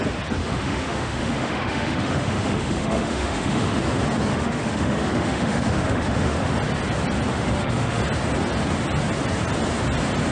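Muddy, silt-laden water gushing from a dam gate just opened after years of storage, a steady, deep rush as the built-up mud is flushed out.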